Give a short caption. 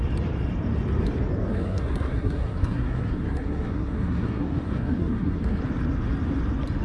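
Steady low outdoor rumble, mostly wind on the microphone, with faint light ticks scattered throughout.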